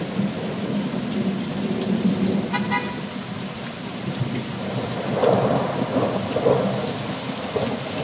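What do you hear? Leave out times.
Steady rain falling.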